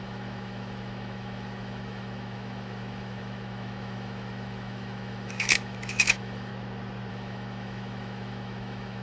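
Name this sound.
slide projector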